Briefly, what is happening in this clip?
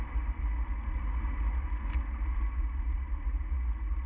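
Steady low rumble of wind and road noise on a moving camera, with a few faint ticks.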